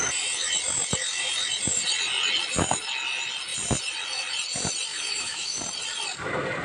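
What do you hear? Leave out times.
Steel dagger blank held against a spinning grinding wheel, giving a steady, high-pitched grinding screech as it throws sparks.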